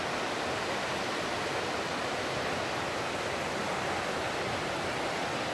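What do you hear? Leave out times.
Waterfall pouring into its plunge pool: a steady, even rush of falling water that does not let up.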